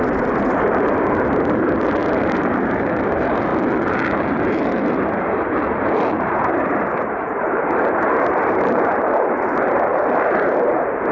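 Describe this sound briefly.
Jet noise from a Mitsubishi F-2 fighter's single F110 turbofan as it maneuvers overhead with the afterburner lit.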